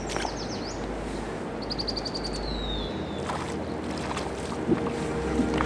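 Flowing river water, with a songbird calling: a short warbled phrase just after the start, then a run of quick high notes ending in a falling trill about two seconds in.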